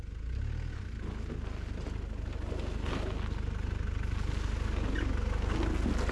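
4x4 SUV driving toward and past on an icy, snowy track: a low engine rumble under the crunch and crackle of tyres on snow and ice, getting louder as it comes close.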